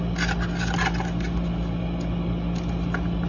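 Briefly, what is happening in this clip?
Plastic cable ties being handled and threaded through their holes: scattered light plastic rustles and clicks.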